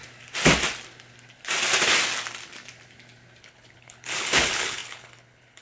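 Clear plastic poly bag crinkling as it is handled and turned over, in three separate bursts of rustling, the first short and sharp.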